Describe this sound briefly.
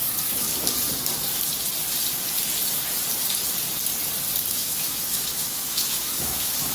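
Heavy rain falling steadily onto a concrete rooftop, a constant hiss of rain.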